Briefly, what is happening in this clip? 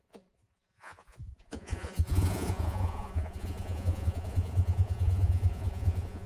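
1969 BMW R60/2's 600 cc flat-twin engine starting from cold, its carburettors primed with the ticklers.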